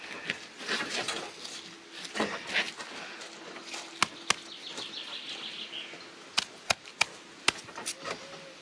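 Bricklaying work on a concrete block: mortar scraping and handling noise, then about six sharp taps of a steel trowel on the block between about three and a half and seven and a half seconds in as it is knocked down to the line. A steady low hum runs underneath.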